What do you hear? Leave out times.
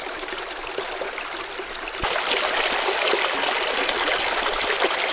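A shallow desert stream trickling over sand and rocks, a steady rushing hiss.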